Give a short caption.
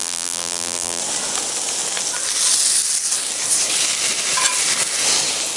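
Beef steak sizzling and crackling as it sears in a hot cast-iron skillet.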